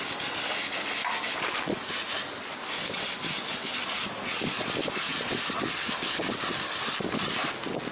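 Steady hiss of compressed air and paint from a spray gun, with a few scattered light clicks.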